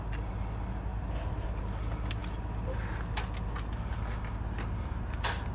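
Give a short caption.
A vehicle's engine running steadily.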